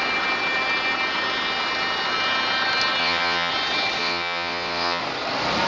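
Heavy tractor-unit trucks driving slowly past in a convoy, a steady loud mechanical drone with a pitched whine that fades about four and a half seconds in, followed by rougher engine and tyre noise as more trucks pass close.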